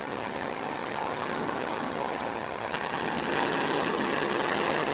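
Small waves breaking and washing up on a sandy beach, swelling louder about halfway through, with wind rumbling on the microphone.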